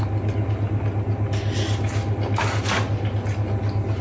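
A steady low hum with a rapid, even pulse, with a couple of short clicks about two and a half seconds in.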